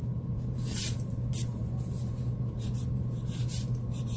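Pencil scratching on paper in short strokes as a word is handwritten, the strokes coming closer together in the second half, over a steady low hum.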